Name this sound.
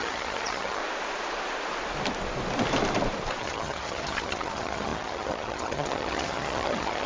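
river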